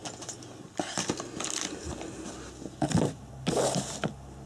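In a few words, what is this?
plastic packaging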